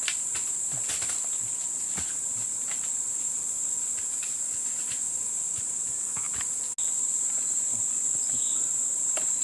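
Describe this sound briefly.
A steady, high-pitched drone of forest insects, with scattered light clicks and rustles.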